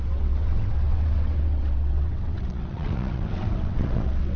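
Motor of an open canal tour boat running, with water churning along the hull. About halfway through, the steady engine note drops and turns uneven.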